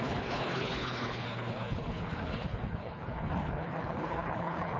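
A vehicle running steadily: a low hum under a continuous rushing noise.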